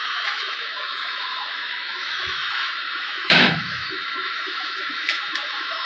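Butter and a salmon fillet sizzling steadily in a frying pan where eggs are frying, with one sharp knock about three and a half seconds in as an egg is handled over the pan.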